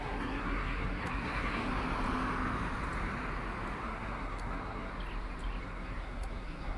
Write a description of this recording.
Traffic Sound, Birdsong, Sound of the waves, Very hot days